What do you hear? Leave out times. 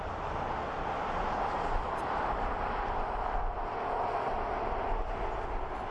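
Air France Boeing 777's twin GE90 turbofans at takeoff thrust as the jet lifts off and climbs out.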